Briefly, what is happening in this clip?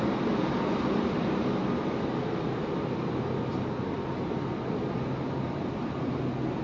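Steady rushing wind over an open-air rooftop deck high above the city, with a faint steady hum underneath.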